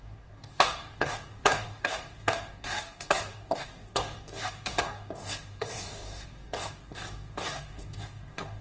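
A steel spoon stirring and scraping dry wheat flour around a metal pan, knocking and scraping against the pan about two to three times a second, over a steady low hum. The flour is being roasted in ghee until it changes colour.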